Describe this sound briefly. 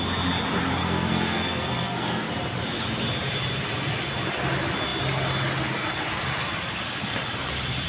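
A steady rushing outdoor noise with no distinct events.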